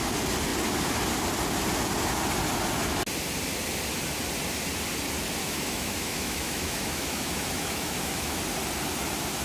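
Waterfall and river rapids giving a steady rushing of water over rock. The sound breaks off abruptly about a third of the way in and resumes slightly quieter.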